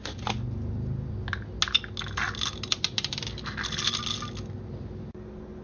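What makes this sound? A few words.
coffee grinder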